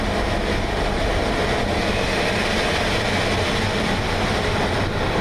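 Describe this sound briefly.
Loud, steady rush of air over the canopy of an unpowered MDM-1 Fox aerobatic glider, heard from inside the cockpit in flight.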